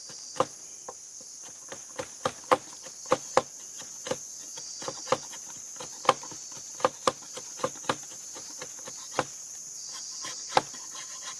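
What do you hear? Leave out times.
A machete chopping and notching a thin bamboo stick.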